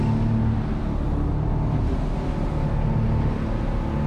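A sportfishing boat's engines running steadily underway while trolling, heard from inside the cabin as an even drone with a few steady low hum tones.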